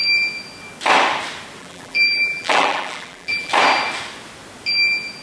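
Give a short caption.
Studio photo shoot.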